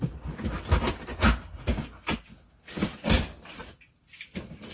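Cardboard shipping box being opened by hand: a string of short scrapes, knocks and rustles of cardboard flaps and packing tape, the loudest about three seconds in.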